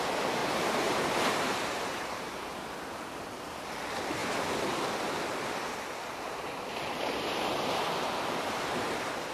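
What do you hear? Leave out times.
Small sea waves breaking on a sandy beach and washing up the shore.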